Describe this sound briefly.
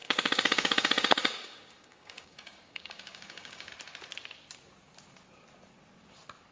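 Airsoft rifle firing on full auto.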